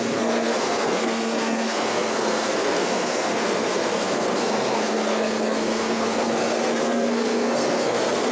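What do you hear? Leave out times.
Honda NC700 motorcycle's parallel-twin engine running steadily at expressway cruising speed, its note buried under loud wind rush and road noise.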